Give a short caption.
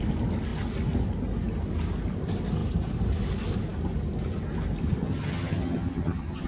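Water rushing and foaming along the hull of a sailboat under way, with wind buffeting the microphone as a low rumble.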